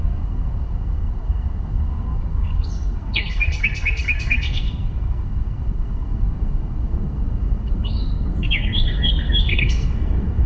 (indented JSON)
{
  "title": "Gleisdreieck park, Kreuzberg, Berlin - midnight, nightingale and trains",
  "date": "2016-05-27 00:05:00",
  "description": "Berlin, Park am Gleisdreieck, a nightingale surrounded by trains, midnight ambience\n(Sony PCM D50, Primo EM172 AB)",
  "latitude": "52.50",
  "longitude": "13.37",
  "altitude": "38",
  "timezone": "Europe/Berlin"
}